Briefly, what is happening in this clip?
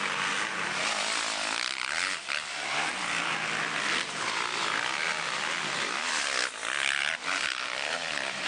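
Motocross bikes racing on a dirt track, their engines rising and falling in pitch as the riders open and close the throttle.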